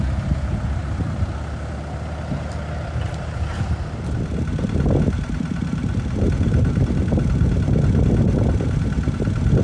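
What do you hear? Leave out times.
Kubota RT140 walking tractor's single-cylinder diesel engine chugging as it pulls a trailer loaded with rice sacks.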